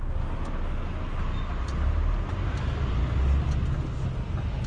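DAF truck's diesel engine running under load as the truck pulls away, a steady low rumble mixed with road noise, heard from inside the cab.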